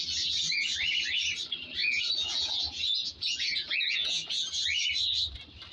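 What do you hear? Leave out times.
A cage full of cockatiels chirping, many short overlapping calls without a break.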